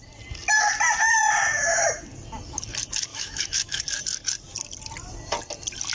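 A rooster crows once, loudly, about half a second in, ending on a falling note. After that comes a rapid run of splashes and clicks: freshwater snails being rubbed and swished by hand in a basin of water, their shells knocking together.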